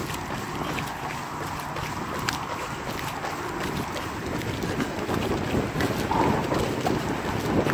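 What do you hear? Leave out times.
Wind buffeting the microphone of a camera carried by a runner, with a low rumble and footfalls underneath.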